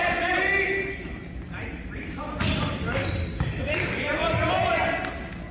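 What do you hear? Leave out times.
Volleyball rally in a large gymnasium: several sharp strikes of the ball off hands and arms, among shouting voices of players and spectators.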